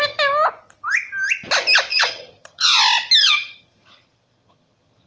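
Indian ringneck (rose-ringed) parakeet calling close up: a run of high calls that bend up and down in pitch over about four seconds, ending in loud squawks.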